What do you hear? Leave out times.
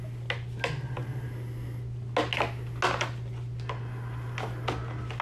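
Sterile plastic packaging and a rigid clear plastic tray handled as a Bakri postpartum balloon kit is unpacked: irregular clicks, taps and crinkles, a few of them sharper, over a steady low hum.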